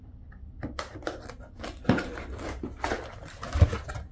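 Cardboard box being slit open with a small cutter and its lid pulled open: a run of short scrapes and clicks of blade and cardboard starting about a second in, with a dull thump near the end.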